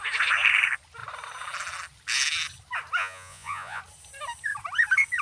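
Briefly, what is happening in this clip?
Kutilang sutra (black-headed bulbul) singing.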